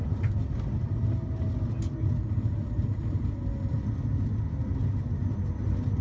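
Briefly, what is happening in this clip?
Cockpit noise of a jet aircraft rolling out along the runway after landing: a loud, steady deep rumble of engines, airflow and wheels.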